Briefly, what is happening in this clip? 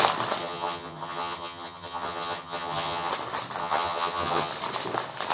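Plastic courier mailer bag crinkling and rustling as hands work it open and pull out a plastic-wrapped bundle, with a few sharp crackles.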